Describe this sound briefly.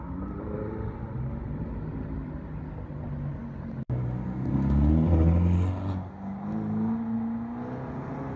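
Performance car engines accelerating on a city street, the pitch rising as they rev.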